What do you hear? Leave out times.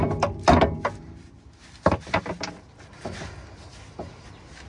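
Repeated metal-on-metal hammer blows, each a sharp strike with a short ring, on the steering center link under a 1995 Mercedes-Benz E320 (W124), knocking its tapered ball joint to drive it out of its seat.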